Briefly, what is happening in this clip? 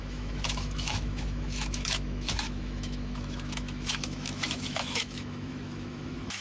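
Steady low hum of a supermarket's refrigerated display cases, with scattered light clicks of plastic food trays being handled.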